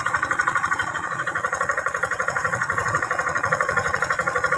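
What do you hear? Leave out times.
Quick G600 hand tractor's single-cylinder diesel engine running steadily under load while it works a flooded rice paddy.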